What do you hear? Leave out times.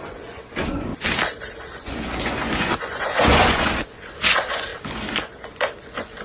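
Plastic stretch wrap and packing wrap crinkling and rustling in irregular bursts as they are cut with scissors and pulled off a monitor box.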